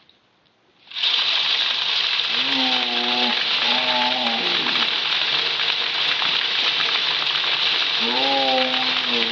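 A barrel deer feeder's spinner kicks on suddenly about half a second in and flings shelled corn, a loud steady spray of kernels pelting the ground and leaves. A man's voice gives three drawn-out calls over it.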